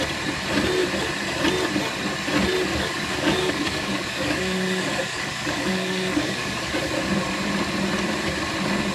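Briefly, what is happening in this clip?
Flashforge Dreamer 3D printer running as it lays down an 80-micron layer: the print head's motors give short repeated tones, starting and stopping with each move, over a steady hum and hiss.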